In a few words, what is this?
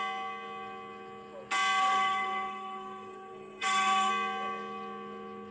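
church bell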